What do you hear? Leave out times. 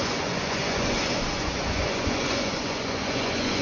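Eurobahn electric multiple unit running along the platform close by: rail and wheel noise with a steady high whine.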